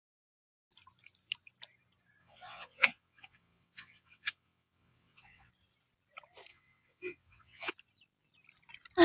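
Mostly quiet, with scattered faint squelches and clicks as rice seedlings are pulled up from wet paddy mud, and a few short falling bird chirps. Near the end comes a louder rustle and splash.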